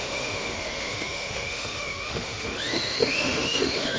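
1/10-scale RC rock crawler's electric motor whining, its pitch wavering as the throttle is worked, then stepping up to a higher whine a little under three seconds in. A few faint knocks from the crawler's tyres on the roots and dirt.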